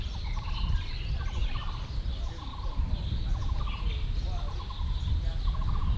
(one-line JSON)
{"title": "嘉義公園槌球場, Chiayi City - in the Park", "date": "2017-04-18 11:04:00", "description": "in the Park, birds sound", "latitude": "23.48", "longitude": "120.47", "altitude": "58", "timezone": "Asia/Taipei"}